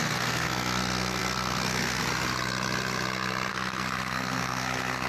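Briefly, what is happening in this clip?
Two tractor diesel engines, a Farmtrac 60 and a John Deere, running hard under full load as they pull against each other in a tug-of-war. The engine note holds steady at high revs.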